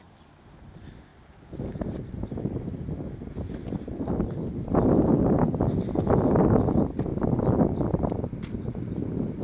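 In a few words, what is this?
wind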